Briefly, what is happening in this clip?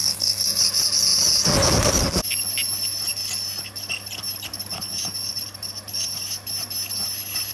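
Ultrasonic dental scaler working on a dog's teeth, giving a steady high-pitched whine over a low hum.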